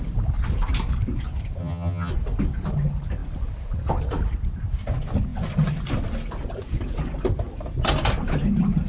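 Wind rumbling on the microphone aboard a small fishing boat on open water, with scattered knocks and clatter from gear being handled, the loudest about two-thirds of the way through and again near the end.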